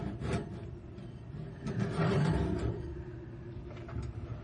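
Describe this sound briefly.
Cookware and utensils being handled.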